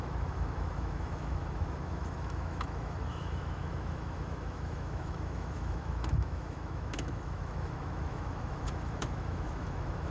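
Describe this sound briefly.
City street traffic.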